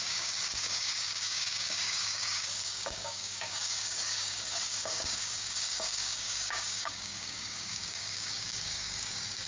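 Chopped tomatoes, onions and green chilies sizzling in oil in a ceramic-coated frying pan while a wooden spatula stirs them, the tomatoes cooking down until soft. The spatula knocks and scrapes on the pan several times, with two sharper knocks close together a little past the middle, and the sizzle eases a little as it goes.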